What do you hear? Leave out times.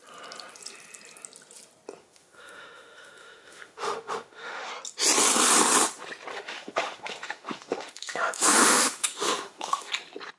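Someone eating spicy ramyeon noodles.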